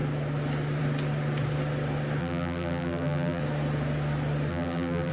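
Steady fan-like mechanical hum with a constant low tone, and a couple of faint light clicks about a second in.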